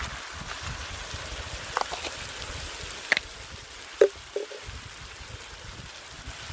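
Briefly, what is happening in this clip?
Steady sizzling of chicken frying in a steel pan over a high-pressure propane burner, with clusters of clatter and crackle a few times as frozen stir-fry mix and peas are tipped in and stirred. Wind rumbles on the microphone.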